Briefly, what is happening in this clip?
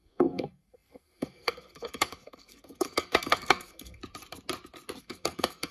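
A metal spoon beating egg in a white bowl.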